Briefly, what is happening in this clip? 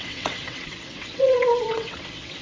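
Battered perch fillets deep-frying in hot canola oil in a cast-iron skillet.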